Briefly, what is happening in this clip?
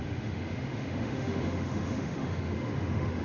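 Ashok Leyland Dost pickup's diesel engine idling steadily.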